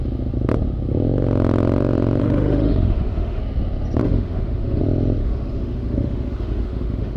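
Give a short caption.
Husqvarna Nuda 900R's parallel-twin engine running and pulling away, its revs climbing in three bursts of acceleration.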